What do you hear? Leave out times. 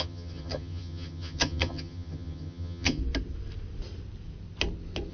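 Torque wrench tightening the differential cover bolts to 18 foot-pounds.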